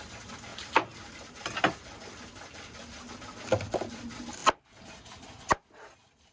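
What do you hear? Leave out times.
Large kitchen knife cutting bell peppers and red onions on a wooden cutting board.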